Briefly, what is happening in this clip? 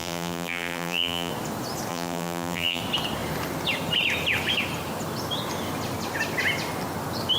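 Songbirds chirping in short quick phrases, with a couple of buzzy trills, over a faint steady background hiss.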